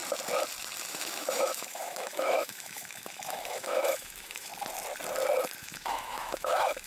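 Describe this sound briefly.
Crackling, crunching handling sounds of campfire cooking: sharp clicks and crinkles.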